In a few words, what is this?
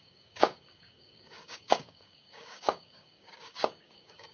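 knife chopping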